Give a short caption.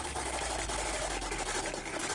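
Carrots being shredded in a hand-cranked rotary drum grater (Pampered Chef Quick Prep Food Grater), the turning blade grating them with rapid scratchy strokes.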